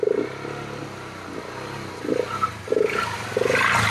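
Off-road motorcycle engine revving in short bursts as the throttle is worked on a trail, rising and falling in pitch several times, loudest near the end.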